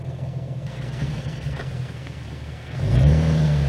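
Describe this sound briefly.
Nissan 370Z's V6 with an Auto Dynasty cat-back exhaust, revved and accelerating hard in several rising pulls that drop at each shift.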